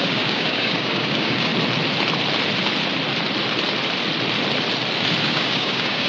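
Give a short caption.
Forest fire burning: a steady noisy rush without a break.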